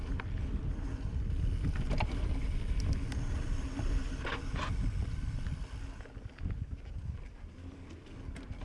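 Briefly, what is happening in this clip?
Wind buffeting the action camera's microphone as a Cannondale F-Si hardtail mountain bike rides fast down a dirt singletrack, with scattered clicks and knocks from the bike over bumps.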